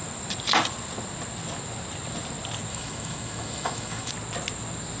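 Kitchen knife cutting through a jalapeño onto a plastic cutting board: one sharp knock about a second in and lighter ones near the end. Under it runs a steady high-pitched drone of insects.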